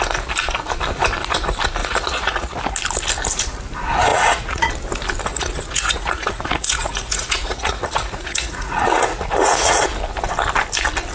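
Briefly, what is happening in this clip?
Close-miked chewing and biting of soft, broth-soaked malatang pieces.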